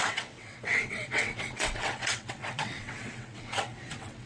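A string of sharp, irregular plastic clicks from a small Nerf blaster being handled and worked, about six in all, the loudest right at the start.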